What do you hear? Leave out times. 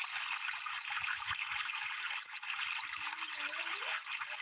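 Steady rushing water with many quick, high bird chirps over it: a birdsong lure track played to set a caged konin singing.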